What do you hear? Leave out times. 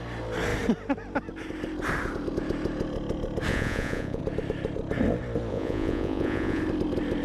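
2016 KTM 300 XC-W two-stroke dirt bike engine running under load through its Pro Circuit expansion pipe, revving up and down as the rider works the throttle.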